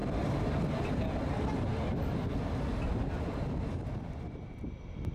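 Street traffic noise: a steady rumble of passing vehicles that thins and drops a little about four and a half seconds in.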